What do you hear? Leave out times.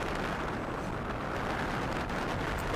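Airflow buffeting the microphone of a camera mounted on a hang glider's control-frame upright in flight.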